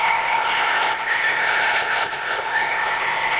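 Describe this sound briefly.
Angle grinder spinning a Tercoo rotating bristle disc against a boat hull to strip gelcoat: a steady high-pitched whine whose loudness dips and recovers as the disc bites.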